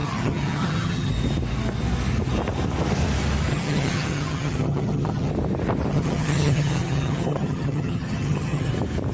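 Moving car: steady road and engine rumble with wind buffeting the microphone.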